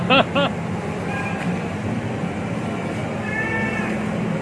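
A domestic cat meowing: one longer, arching meow about three and a half seconds in, over a steady low room hum.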